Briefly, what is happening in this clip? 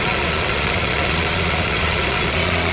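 Milling machine running steadily.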